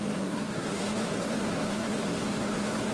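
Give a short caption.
A 1970s fiberglass jet boat's engine running steadily under way.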